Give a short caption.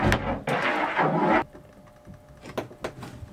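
A wooden cabin floor panel is pulled up by its fitting and lifted out.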